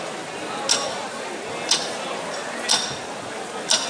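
Sharp, loud ticks at a steady pace of one per second, like a clock ticking, over a low background noise.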